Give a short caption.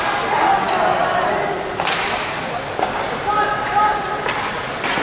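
Ice hockey game play: sharp cracks of sticks and puck hitting at irregular intervals, about six over the stretch.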